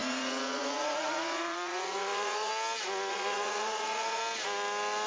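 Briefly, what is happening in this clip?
Suzuki GSX-R750 L3's inline-four engine through a Yoshimura R-11 slip-on exhaust, ridden hard.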